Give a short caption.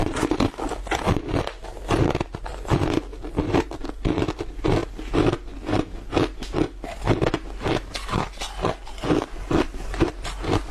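Mouth biting and chewing chunks of frozen, dyed shaved ice, close-miked: a dense, continuous run of rapid crisp crunches.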